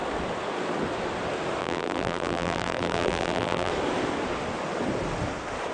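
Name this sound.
river rapids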